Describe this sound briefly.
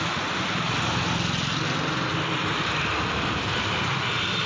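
A small electric motor runs steadily with a loud rush of air, a low hum under a hissing whoosh.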